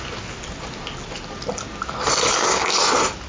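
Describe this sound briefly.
Close-up eating sounds: biting into sauce-covered corn on the cob and chewing.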